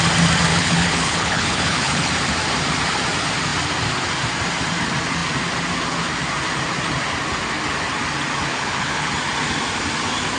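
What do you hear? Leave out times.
Model trains running on layout track, with a steady motor hum and wheel noise.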